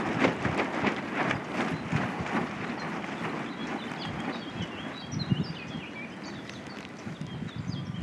Gießen, Deutschland - Folded parasols
Good Friday on the Landesgartenschau: No staff (except for security), no other visitors. An alley of folded parasols, wind blowing, another distant plane, a car alarm going off somewhere in the streets. Recorded with an iphone4, Tascam PCM app.
Giessen, Germany, 18 April 2014